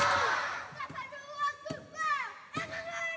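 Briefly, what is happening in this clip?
Children's kapa haka group performing a haka: many young voices shouting chanted lines in unison, in phrases broken by brief pauses, with sharp slaps and stamps through them.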